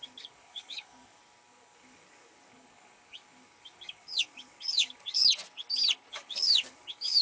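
A newly hatched chicken chick peeping: a few faint short peeps, then about halfway through a run of loud peeps, each sliding down in pitch, roughly two a second.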